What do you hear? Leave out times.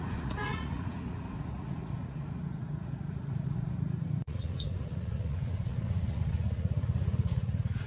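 A motor vehicle engine running with a steady low hum.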